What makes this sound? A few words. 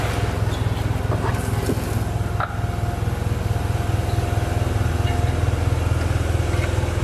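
motor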